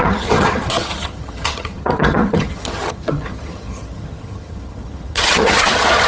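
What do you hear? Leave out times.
Baking parchment paper rustling and crinkling as it is handled and laid over rolled dough, in three bursts.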